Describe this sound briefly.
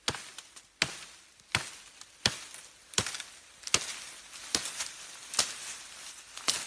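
A knife chopping at a thin woody stem.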